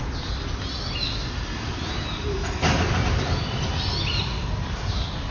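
Small birds chirping in short quick groups of high notes three times, over a steady low rumble. About two and a half seconds in there is a soft thump followed by a brief rustle.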